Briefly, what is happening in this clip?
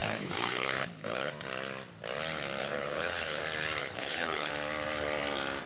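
Dirt bike engine revving hard as the bike climbs a steep dirt hill.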